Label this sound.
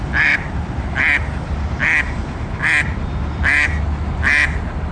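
duck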